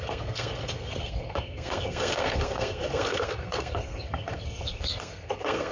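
Chickens clucking, mixed with scattered clicks and knocks as a plastic toy dump truck is pushed and handled on concrete.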